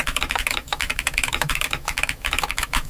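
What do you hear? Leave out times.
Continuous typing on a Monsgeek M3W mechanical keyboard with a metal case, V3 Cream Blue Pro switches and PBT keycaps: a dense, unbroken run of key clacks.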